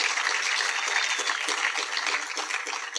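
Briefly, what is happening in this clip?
Audience applauding, the clapping slowly fading.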